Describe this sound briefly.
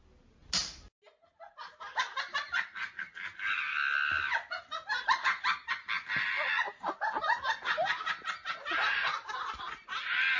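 Wooden spoon rapidly knocking and rattling against metal fence bars as two dogs tug at it from either side, with high-pitched laughter throughout.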